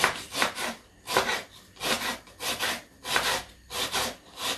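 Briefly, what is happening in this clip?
Kitchen knife slicing an onion on a wooden chopping board.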